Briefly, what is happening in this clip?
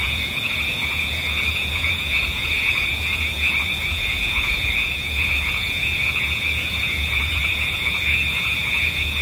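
Steady chorus of frogs and insects, with continuous shrill trilling and fainter repeated croaks underneath.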